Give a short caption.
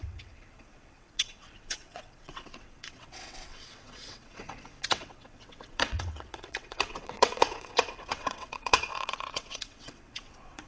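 Eating and handling noises from takeout containers: scattered clicks and taps of chopsticks and plastic bowls and lids, with chewing.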